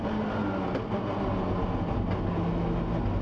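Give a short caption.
Turbocharged Subaru flat-four race engine heard from inside the cockpit at full pace on a flying lap. The engine note climbs and falls with the gear changes and braking.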